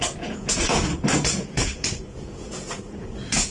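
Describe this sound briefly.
Kitchen items being handled.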